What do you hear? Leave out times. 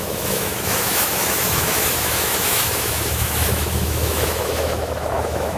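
Wind buffeting the microphone: a gusting rush of noise over a constant low hum.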